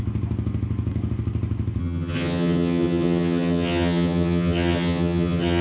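Yamaha TT-R 110's small four-stroke single-cylinder engine, fitted with an FMF PowerCore 4 exhaust, idling steadily, then revved up and down several times in throttle blips from a little over two seconds in.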